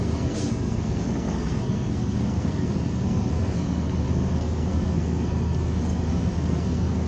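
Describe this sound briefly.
New Flyer XN40 natural-gas city bus running, its engine and drivetrain drone heard from inside the bus.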